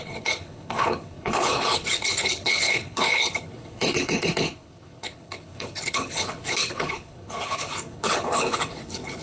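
Small metal spoon scraping and stirring around a ceramic baking dish, mixing tomato paste with olive oil: a string of short raspy scrapes, with a louder, quicker run of scraping about three and a half seconds in.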